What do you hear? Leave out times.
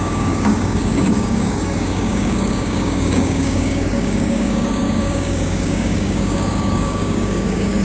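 Crawler excavator's diesel engine running steadily as the machine is unloaded from a lowboy trailer.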